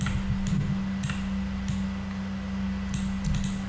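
Computer mouse clicking faintly, about half a dozen scattered clicks, over a low steady hum.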